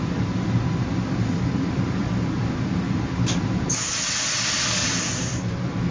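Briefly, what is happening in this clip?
Stadler FLIRT electric multiple unit on the move, heard in the driver's cab: a steady rumble of wheels on track with electric traction whine rising in pitch as the train gathers speed.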